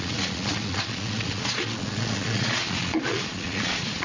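Udon noodles and vegetables sizzling in sauce in a hot stainless steel pan while a wooden spatula stirs and tosses them: a steady sizzle with irregular scrapes of the spatula against the pan and a sharp knock about three seconds in.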